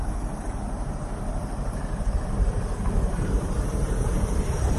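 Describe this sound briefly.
Mercedes Actros 2551's 510 hp straight-six diesel engine idling steadily, with a steady high-pitched whine above the low rumble.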